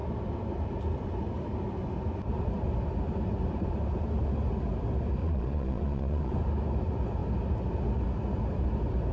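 Steady road noise inside a moving car's cabin, a low rumble.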